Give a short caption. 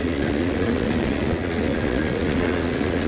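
Freight train of open-top hopper cars rolling past close by: steady loud noise of steel wheels running on the rails.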